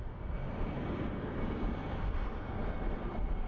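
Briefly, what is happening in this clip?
Boeing 747 freighter's four jet engines running at climb power after takeoff: a deep, uneven rumble with a faint steady whine above it.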